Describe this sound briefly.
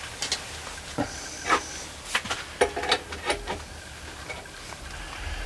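Scattered metallic clicks and creaks from a wrench turning the forcing screw of a homemade puller clamped on a washing-machine motor shaft.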